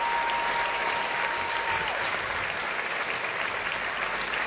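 Audience applauding with steady clapping. A single high held note carries on over the clapping and stops about two seconds in.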